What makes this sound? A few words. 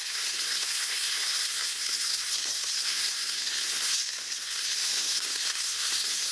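frying food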